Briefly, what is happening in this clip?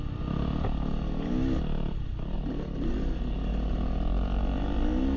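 Yamaha YZ250X two-stroke dirt bike engine being ridden on a dirt trail, its pitch rising and falling over and over with the throttle.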